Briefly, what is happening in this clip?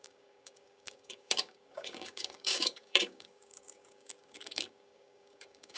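Scissors snipping through thin wooden ice cream sticks, an irregular series of sharp snaps and cracks.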